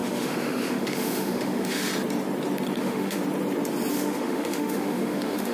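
Scattered small clicks and short scrapes of a screwdriver and wire being worked into the screw terminals of a plastic switch-and-socket board, over a steady low hum.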